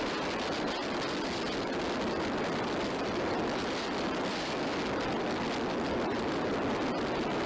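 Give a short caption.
Motorcycle ridden at road speed: a loud, steady rush of wind on the microphone mixed with the noise of the running engine.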